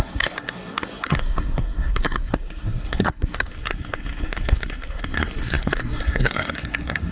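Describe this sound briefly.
Heavy rain striking a handlebar-mounted camera: raindrops tick sharply on the housing over a noisy low rumble of wind on the microphone.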